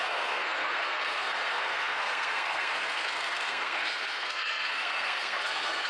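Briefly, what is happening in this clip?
Steady din of an engine assembly line: continuous machinery and air noise.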